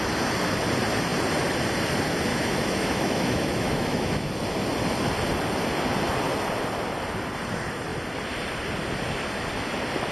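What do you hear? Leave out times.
Sea surf washing in and breaking on a stony beach, rising and falling in slow swells, with wind over the microphone.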